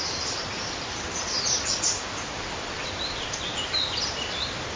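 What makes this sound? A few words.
birds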